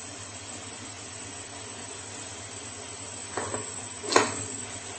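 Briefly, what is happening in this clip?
Steady high-pitched insect trill, like crickets.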